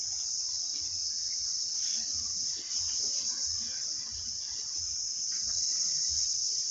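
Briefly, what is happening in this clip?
Steady high-pitched trilling of insects, a cricket-like chorus that holds even throughout.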